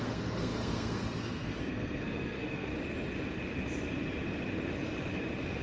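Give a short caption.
R160 subway car in motion, heard from inside: a steady rumble of wheels on rail.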